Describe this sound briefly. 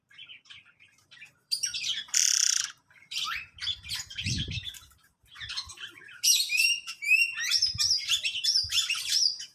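A mixed aviary of small cage birds chirping and calling over one another, with many rapid high notes and repeated phrases.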